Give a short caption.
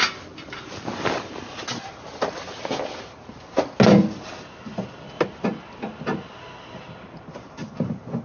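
Handling of a black powder-coated steel MOLLE panel and its mounting hardware: scattered clicks, taps and rustles.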